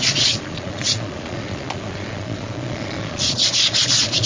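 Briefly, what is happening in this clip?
A stiff hand brush scrubbing wet, burned wood in quick back-and-forth strokes, scouring the carbon out of Lichtenberg burn channels.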